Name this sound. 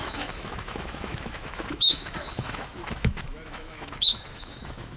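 whistle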